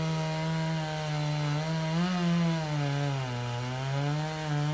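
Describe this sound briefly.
Gasoline chainsaw cutting deep into a large trembesi log, running at high revs with its pitch repeatedly dipping and recovering as the bar loads and frees in the cut.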